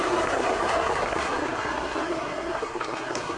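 Steady running hum of a Volvo electric power steering pump in the engine bay, over a 2.0 TDI common-rail diesel idling.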